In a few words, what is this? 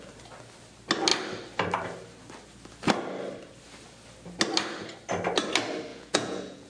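treatment table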